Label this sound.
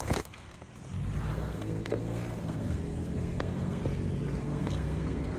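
vehicle engine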